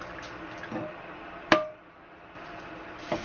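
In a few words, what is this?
kitchen cooking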